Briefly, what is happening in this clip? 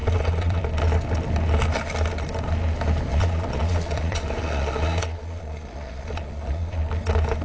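Mountain bike clattering and rattling as it rides fast over a rough dirt forest trail, with wind rumbling on the bike-mounted action camera's microphone and a steady hum underneath.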